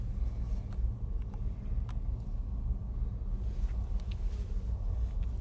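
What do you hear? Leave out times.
Steady low drone of a car ferry's engines, heard inside a passenger cabin, with a few faint clicks.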